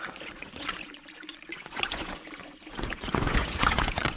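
Water pouring and trickling out of a plastic bag into a pond, with small splashes as young fish slip out with it; the pouring gets louder about three seconds in.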